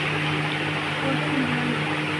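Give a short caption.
Steady whirring hum of an electric fan running, even throughout.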